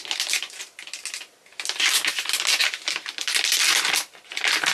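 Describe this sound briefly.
Shiny plastic pouch being pulled open and crinkled by hand, in irregular rustling bursts.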